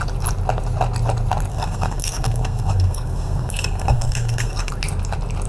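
A person chewing and biting chalk, with many short, sharp crunches as it breaks between the teeth.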